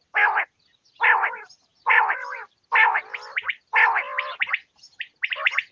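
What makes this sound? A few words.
quail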